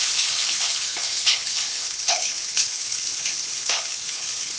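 Sliced onions sizzling as they brown in oil in an enameled cast-iron Dutch oven. A metal spatula stirs them, scraping and knocking against the pot in about six sharp strokes.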